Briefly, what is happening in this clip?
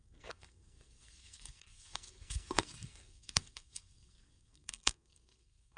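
Cooked king crab legs snapped and cracked apart by hand: sharp shell cracks and crunches with pauses between, the meat tearing as it is pulled out.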